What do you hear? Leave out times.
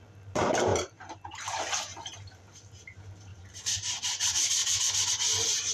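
Dishes washed by hand: a soapy sponge scrubbing a glass and other utensils in long stretches of rubbing, broken by a few sharp clinks and knocks of dishware.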